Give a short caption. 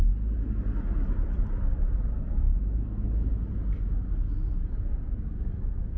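Steady rumble of city road traffic, with no distinct event standing out.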